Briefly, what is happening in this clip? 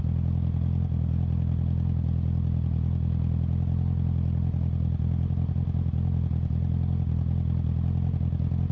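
2019 Honda CB650R's inline-four engine idling steadily through an Akrapovic Racing Line titanium exhaust, heard close to the muffler outlet.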